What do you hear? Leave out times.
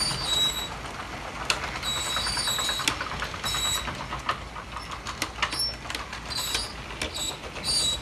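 Model intermodal freight train of double-stack container cars and trailer flatcars rolling past. Its wheels give irregular clicks over the track, with short high squeaks.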